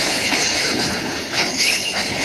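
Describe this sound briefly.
A long freight train of container wagons rolling past at speed: a steady rumble of wheels on rail, with brief high wheel squeals and knocks over the rail joints.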